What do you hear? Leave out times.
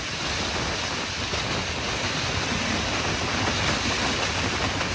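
A moving train running steadily with a dense rushing rattle.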